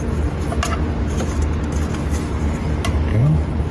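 Light clicks and taps of hands working a rubber drive belt onto a mower's pulleys and brackets, a few separate sharp clicks over a steady low hum.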